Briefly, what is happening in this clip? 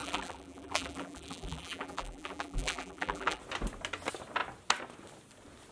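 Handling noise as the camera is picked up and moved over a paper map: irregular clicks, knocks and scrapes against the microphone, with bursts of rustling.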